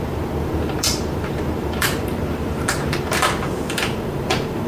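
Mouth sounds of someone chewing and swallowing a s'mores Oreo cookie: faint, sharp clicks at irregular spacing, about nine in all.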